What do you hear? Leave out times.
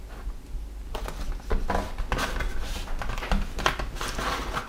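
Paper rustling and soft taps as hands press a glued strip of cardstock down onto a card and smooth it flat.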